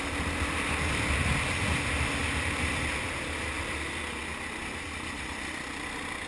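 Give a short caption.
Four-stroke kart engine running hard on track, heard from on board the kart.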